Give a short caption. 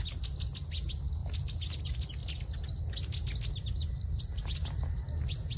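Sunbirds chirping: many short, high, thin notes in quick flurries, over a steady high-pitched insect drone.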